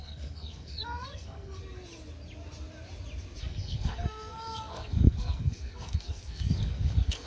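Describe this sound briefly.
Chickens clucking in a yard.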